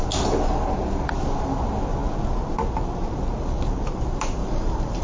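A few scattered sharp clicks and taps over a low, steady background noise.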